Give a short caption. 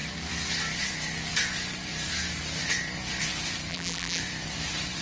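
Two-stroke backpack brush cutter engine running at high speed while its long steel blade cuts through grass and weeds.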